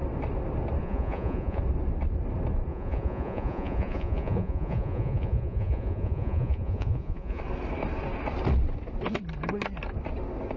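Steady road rumble and engine noise inside a moving car, recorded by a dashcam. About eight and a half seconds in there is one loud thump, followed quickly by a few sharp knocks.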